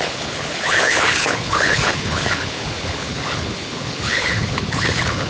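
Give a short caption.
RLAARLO 1/14 scale brushless 4WD RC buggy being driven hard on a dirt path: its brushless motor whines, rising and falling in pitch with repeated bursts of throttle, over the scrabble of its tyres on loose dirt.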